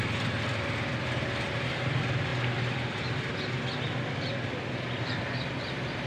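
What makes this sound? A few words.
engine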